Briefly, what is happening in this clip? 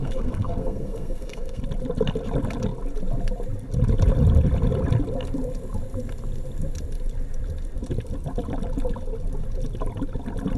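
Underwater ambience picked up through a compact camera's waterproof housing.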